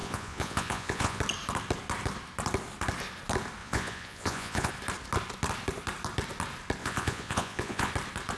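Several basketballs dribbled hard and low at once on a hardwood court floor: a fast, uneven patter of overlapping bounces, several a second.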